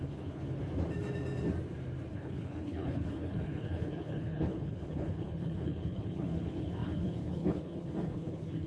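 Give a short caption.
Vintage street tram running along its track, heard from on board: a steady motor hum with scattered clicks and rattles of the wheels over the rails.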